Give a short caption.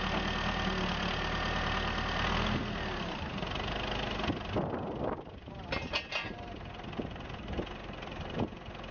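The engine of a 1975 Case 580B Construction King backhoe running steadily as the machine is driven.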